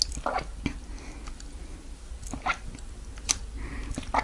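Close-miked chewing of soft sweets, with scattered short wet mouth clicks and smacks.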